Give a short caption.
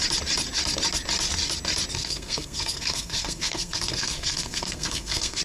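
Metal spoon stirring a glue-and-water mixture hard inside a plastic cup: quick, continuous scraping and rubbing strokes against the cup's sides.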